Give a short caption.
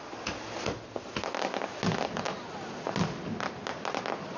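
Aerial fireworks bursting: a rapid, irregular series of sharp bangs.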